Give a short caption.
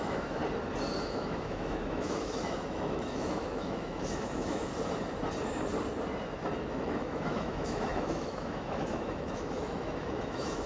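Amtrak Auto Train passing close by: its diesel locomotives sound their multi-note air horn in several blasts.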